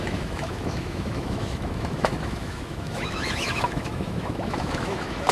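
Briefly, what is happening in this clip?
Steady wind noise on the microphone with sea sounds around a small boat, broken by a few sharp clicks or knocks.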